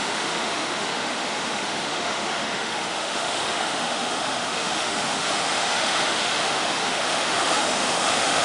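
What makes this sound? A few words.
ocean waves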